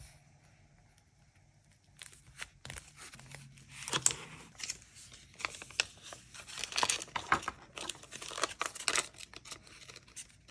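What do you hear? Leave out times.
Paper crafting sounds: stickers peeled and handled, with paper rustling and tearing.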